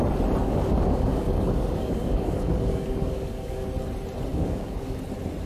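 A long, loud, low rumble of thunder with rain hissing, swelling at the start and slowly easing off, over a faint held drone.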